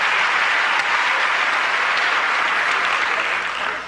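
Theatre audience applauding steadily, dying away near the end.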